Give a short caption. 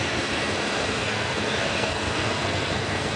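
A long freight train's cars rolling past at speed: a steady rumble of wheels on rail.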